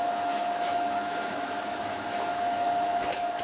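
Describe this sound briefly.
A small electric motor running with a steady whine.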